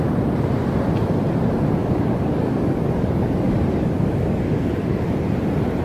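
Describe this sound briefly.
Steady low rumble of ocean surf mixed with wind buffeting the microphone.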